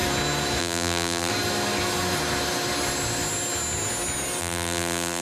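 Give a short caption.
A Foredom flexible-shaft rotary tool with a carbide burr grinding into a white cedar block. It makes a continuous rough rasping over a steady machine hum.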